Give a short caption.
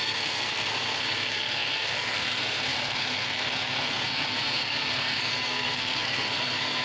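A semi truck's Cummins ISX15 14.9-litre six-cylinder diesel engine idling steadily.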